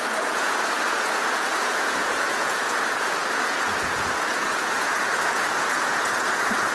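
Large audience applauding: continuous, even clapping that grows a little louder near the end.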